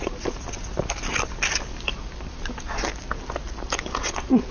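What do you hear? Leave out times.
Close-miked eating: a woman biting and chewing, with many short crunchy clicks and mouth sounds scattered throughout and a few louder bites among them.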